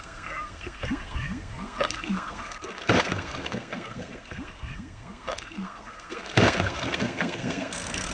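Water splashing and sloshing as a fish thrashes at the surface, with two louder splashes, one about a third of the way in and one about three-quarters of the way through.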